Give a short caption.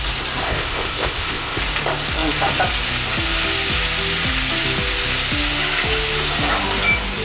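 Hot oil sizzling hard in a nonstick kadai as seeds and chopped green vegetables fry, with a spatula stirring and scraping.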